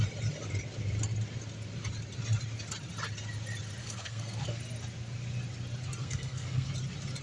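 Auto-rickshaw engine running as the rickshaw drives along, heard from the passenger seat: a steady, slightly pulsing low drone with scattered light clicks and rattles.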